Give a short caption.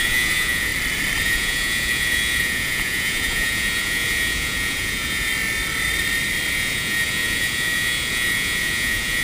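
WLtoys V911 micro RC helicopter's small electric motors and rotor whining in flight.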